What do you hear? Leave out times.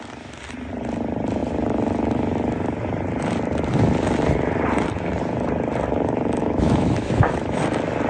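A steady low rumbling noise with occasional short knocks.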